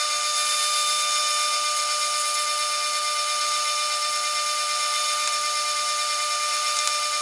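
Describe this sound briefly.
A couple of sharp clicks.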